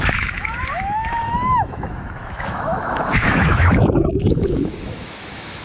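Water rushing and spraying under a rider sliding down a mat water slide, heard close up from a camera riding along, with a short rising whoop from the rider about a second in. The rush is loudest about four seconds in as the ride ends, then gives way to a steadier wash of water.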